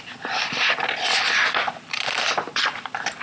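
Rustling and crunching of a hardback picture book's paper pages being handled and turned, in irregular bursts with a sharp click a little under two seconds in.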